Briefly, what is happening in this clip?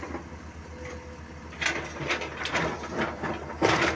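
Excavator bucket raking into a pile of broken quarry boulders.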